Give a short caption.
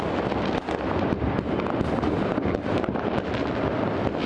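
New Year's Eve fireworks going off all over a city at once: a dense, unbroken barrage of firecracker cracks and rocket bangs.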